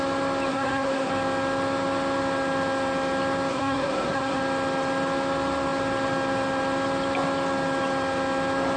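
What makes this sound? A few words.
incubator fan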